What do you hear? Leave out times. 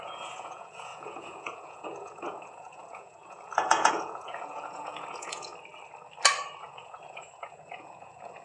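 Wet cooking sounds in a steel pan as thick mashed dal and coconut paste are added to a simmering gravy: plopping, sloshing and a spatula stirring.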